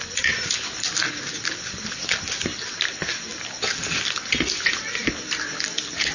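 Two people biting into and chewing fried pakoras, with irregular sharp clicks and smacking mouth noises.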